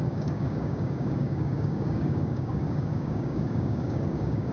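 Steady rumble of engines and airflow inside the cabin of a Boeing 767-300 airliner on final approach to landing.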